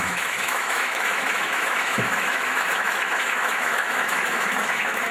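Audience applauding: dense, steady clapping that breaks out all at once and holds at an even level.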